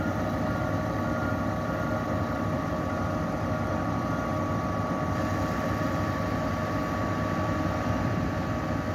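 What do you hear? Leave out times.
Putzmeister 42-metre truck-mounted concrete boom pump running steadily while its boom is worked, its truck engine driving the hydraulics, with a steady whine over the engine. The boom is being tried out right after its cylinders no. 1 and 4 were repaired and refitted.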